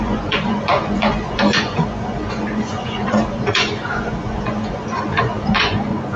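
Olive oil crackling and popping in a frying pan under a frying pie: scattered sharp pops at irregular intervals, with a quick cluster of light, high clicks near the end, over a steady low hum.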